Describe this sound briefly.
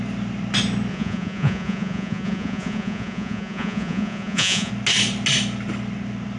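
A steady low mechanical hum, like an engine or motor running, with scattered sharp knocks and clicks over it.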